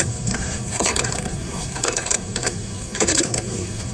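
A wrench working the bolts of a homemade steel-plate puller fitted to a scooter's CVT roller-variator boss, making short clusters of metallic clicks and clinks about once a second as the puller is tightened.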